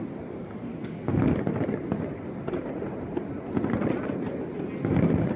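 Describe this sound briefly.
Aerial fireworks display, an irregular, continuous run of booms and crackling bursts.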